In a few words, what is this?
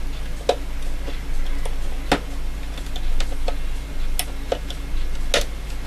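plastic case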